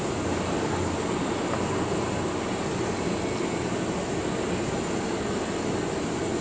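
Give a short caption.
Steady, unbroken mechanical drone with a faint high whine on top, holding the same level throughout.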